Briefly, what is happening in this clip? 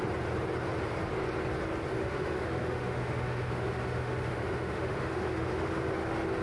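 Motor scooter running steadily while riding along, with continuous road and traffic noise.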